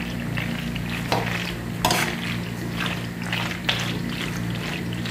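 Metal spoon stirring and scraping through yogurt-coated short pasta in a granite-coated pot, with a few sharper clinks of the spoon against the pot, the loudest about one and a half seconds in. A steady low hum runs underneath.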